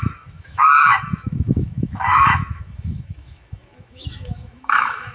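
Demoiselle crane calling: four loud, rolling, trumpet-like calls, spaced one to two and a half seconds apart. Low thuds sound underneath during the first half.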